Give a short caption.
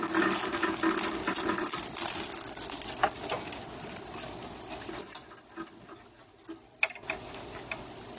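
Pet rats nibbling and chewing crisp dried seaweed: a run of small crunches and crackles.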